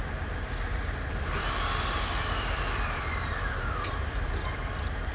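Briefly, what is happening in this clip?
JR East 209 series electric train pulling away from the station.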